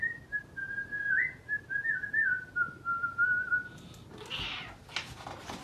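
A person whistling a single wavering line that slides and steps downward in pitch for about four seconds, with one jump back up partway through. It is followed by soft rustling as the picture-book page is handled and turned.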